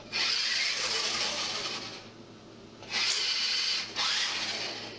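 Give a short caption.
Small electric motor of a radio-controlled toy car whining.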